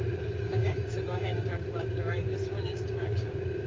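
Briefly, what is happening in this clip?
Ford VIRTTEX driving simulator running a simulated highway drive: a steady low rumble with a constant hum underneath, unchanging throughout.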